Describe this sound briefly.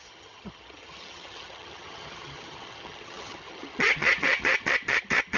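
Loud mallard quacking in evenly spaced short notes.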